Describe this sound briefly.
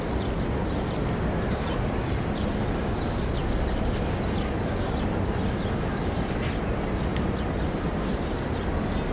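Steady outdoor city background noise: a low, even rumble of distant traffic and urban hum, with faint small chirps and ticks scattered through it.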